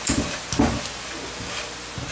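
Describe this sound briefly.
Small metal parts and tools being handled on a bench: irregular clicks and a few low knocks.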